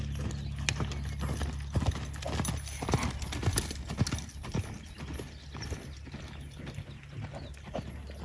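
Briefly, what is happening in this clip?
Hoofbeats of a sorrel horse loping on a dirt arena: a running series of dull thuds.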